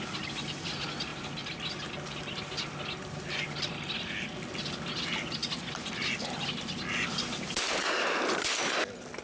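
Ducks quacking in short, repeated calls over a steady low hum. About seven and a half seconds in comes a loud, noisy burst with two sharp cracks roughly a second apart, ending abruptly.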